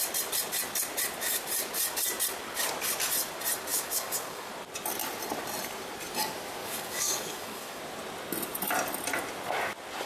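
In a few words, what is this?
scrubbing brush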